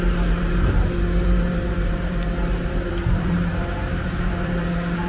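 A steady low mechanical rumble and hum, with a few faint ticks.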